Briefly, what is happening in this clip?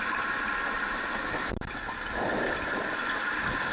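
Water running steadily into a Kohler toilet tank through its fill valve, a continuous hiss as the tank refills after the supply valve is opened.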